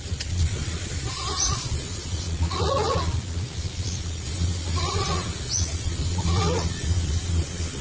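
Goat bleating faintly, about five short calls a second or two apart.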